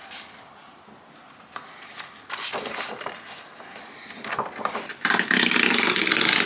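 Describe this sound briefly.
Paper rustling as the pages of a poster book are handled.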